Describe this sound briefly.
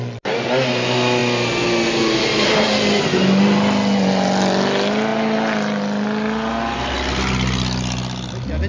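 Vintage racing car engines running.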